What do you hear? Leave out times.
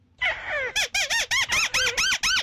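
White-browed crake calls.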